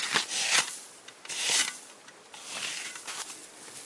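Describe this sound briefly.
Snow shovel scraping and scooping snow in a series of short strokes, about six or seven.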